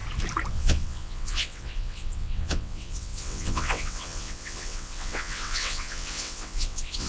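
Light water sounds around a canoe on calm lake water: scattered small drips, trickles and splashes, with a low rumble underneath.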